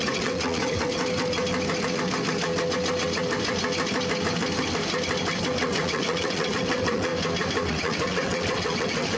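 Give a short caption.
Diesel engines of hydraulic crawler excavators running steadily while they dig rock.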